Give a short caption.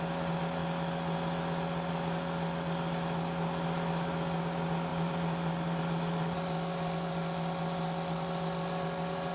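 Electric angle grinder fitted with a buffing wheel, its motor running at a steady whine.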